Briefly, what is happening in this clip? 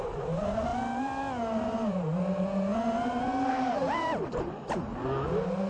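FPV quadcopter's brushless motors whining, recorded on board.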